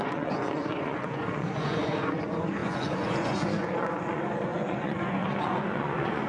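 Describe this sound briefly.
Dassault Rafale's twin Snecma M88 jet engines, in afterburner, running loud and steady during display manoeuvres.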